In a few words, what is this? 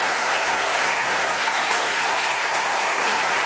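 applause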